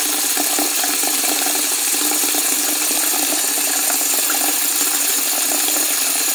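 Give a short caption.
Bathroom sink filling from a running tap: a steady rush of water pouring into the basin.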